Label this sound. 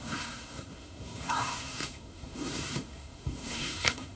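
kinetic sand cutting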